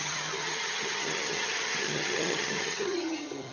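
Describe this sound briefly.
Numatic Henry vacuum cleaner running, its hose nozzle sucking at a pair of sweatpants; the suction hiss and motor note waver as the fabric covers and uncovers the nozzle.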